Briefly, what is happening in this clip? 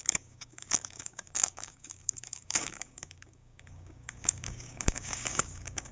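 Foil wrapper of a Pokémon Trading Card Game booster pack being torn open and crinkled by hand: a long run of irregular, sharp crackles.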